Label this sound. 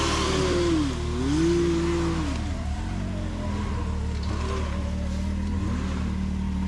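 UTV engine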